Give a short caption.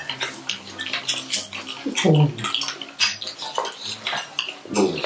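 Close-up wet chewing and lip-smacking of people eating rice and stew with their hands: irregular, sticky clicks and squelches.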